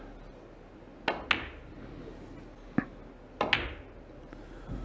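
Sharp clicks of snooker balls: the cue tip striking the cue ball and the balls knocking together. Two quick clicks about a second in, a single one at three seconds, and two more a little later.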